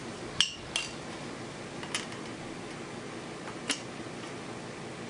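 Metal hand tools clinking against the engine block and its front cover: four sharp clinks spread over a few seconds, the first two loudest, over a steady background hum. A straight edge is being laid across the block to check the front cover's alignment.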